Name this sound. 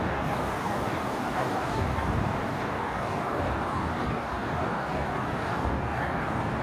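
road traffic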